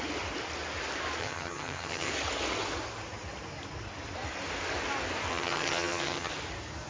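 Small sea waves washing onto a sandy shore, the surf swelling twice, with wind buffeting the phone's microphone.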